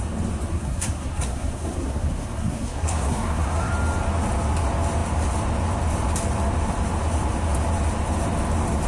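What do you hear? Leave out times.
Running noise of a YHT high-speed train heard from inside its last car: a steady low rumble.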